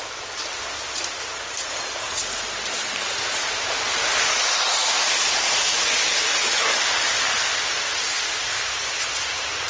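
Steady hiss of wet snow falling, with a few faint clicks. The hiss swells louder for about two seconds near the middle, then eases off.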